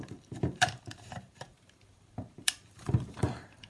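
Screwdriver working at the hinge of a plastic bottle security cap: irregular sharp clicks and duller knocks of metal on hard plastic as the cap is pried.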